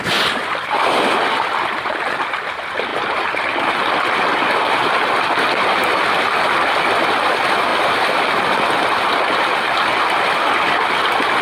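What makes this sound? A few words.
fish splashing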